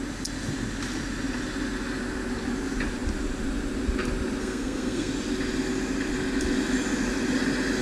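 Heavy diesel logging machinery running: a steady low engine drone with a constant hum throughout.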